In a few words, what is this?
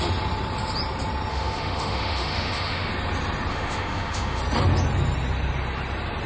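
outdoor ambience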